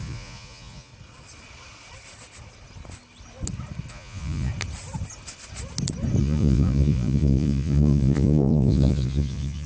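Wind buffeting the microphone in an irregular low rumble that gusts much louder over the second half, with a few sharp clicks near the middle.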